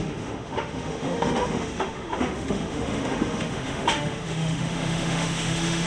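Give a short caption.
EKG-12 electric rope shovel heard from its cab, its drive motors and gearing whining and humming with a pitch that rises and falls as the bucket swings, dumps coal into a railway dump car and digs. There are a few sharp metallic knocks from the bucket and rigging.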